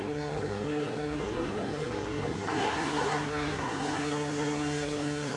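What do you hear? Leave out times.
A trailer-mounted wood chipper running steadily, with three spells of louder rough noise as branches are chipped. It opens with a brief drill whir and ends with a cut to a lower steady motor hum from a handheld powered concrete float.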